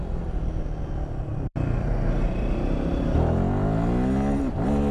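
Royal Enfield Himalayan 450's liquid-cooled single-cylinder engine running under the rider, with the sound cutting out for an instant about two seconds in. In the second half it accelerates: the pitch climbs, drops sharply at an upshift, then climbs again.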